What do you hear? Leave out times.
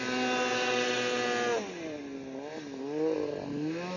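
Ski-Doo snowmobile engine pulling through deep snow under changing throttle.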